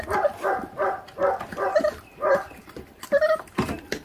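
A puppy giving a run of about seven short, high-pitched whining calls, the first the loudest, as it chews on raw meat and bone. A few sharp clicks of chewing follow near the end.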